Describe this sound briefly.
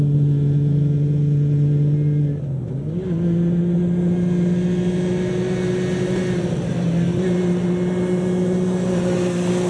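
Rally side-by-side's engine held at high steady revs, its pitch stepping up and down a few times.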